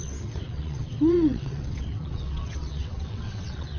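A woman's short hummed "mmm" while chewing fried cassava, its pitch rising then falling, about a second in. Faint bird chirps sound over a steady low rumble.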